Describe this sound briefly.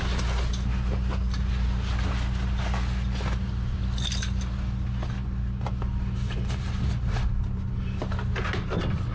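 Stationary electric train at the platform.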